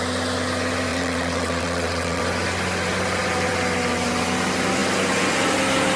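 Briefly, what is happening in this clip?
Large farm tractor's diesel engine running steadily under load as it pulls a subsoiler through the soil.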